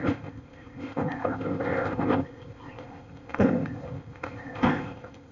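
Two sharp knocks a little over a second apart, the first slightly louder, over a faint background.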